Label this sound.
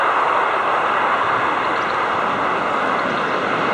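diesel locomotive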